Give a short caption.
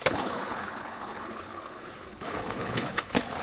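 Skateboard wheels rolling on concrete, with several sharp clacks from the board popping and landing.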